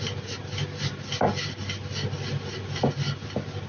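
Rolling pin rolling out a round of dough on a floured worktop: faint rubbing with a few light knocks, the loudest about one and a half seconds in.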